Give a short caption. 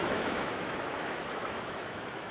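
A sea wave surging in and breaking over the boulders of a rock jetty.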